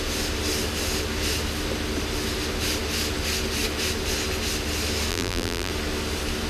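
A cloth rubbing cutting board oil onto a wooden spatula: soft wiping strokes, about two a second, that stop about four and a half seconds in. A steady low hum runs underneath throughout.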